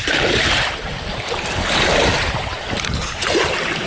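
A four-foot cast net landing on the water with a splash just after the start, followed by water lapping and wind rumbling on the microphone.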